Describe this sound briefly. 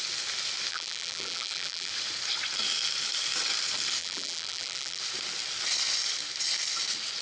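Minced beef and garlic sizzling in hot oil in a stainless steel pot, with a few sharp knocks against the pot as sliced carrots and potatoes are added and stirred in.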